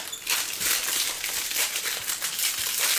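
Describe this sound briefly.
Foil card-pack wrappers being torn open and crinkled by hand, in several bursts of crackling with quieter gaps between.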